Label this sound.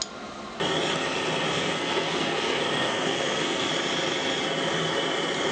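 blowtorch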